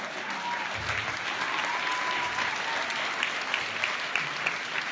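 Audience in a large hall applauding, with a few loud, sharp claps close by about three to four seconds in.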